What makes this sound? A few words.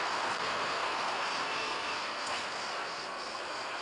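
engine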